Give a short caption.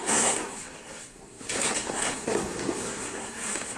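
Brown paper courier bag crinkling and tearing as it is pulled open and a box is drawn out of it.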